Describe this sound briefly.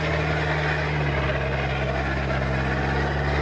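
Engine of an open off-road jeep running as it drives over a rough dirt track, with a steady rumble of engine and road noise.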